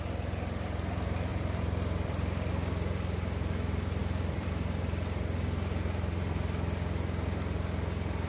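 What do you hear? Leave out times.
Freightliner semi truck's diesel engine idling steadily: a constant low drone.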